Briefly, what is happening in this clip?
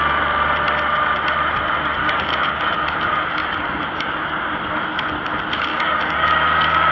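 Vintage farm tractor's engine running steadily under way at road speed.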